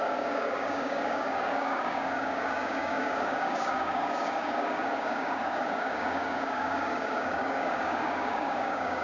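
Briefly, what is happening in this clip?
Case 325 articulated haul truck's diesel engine and drivetrain running steadily under a load of ash, heard from inside the cab while it drives over rough, rutted ground.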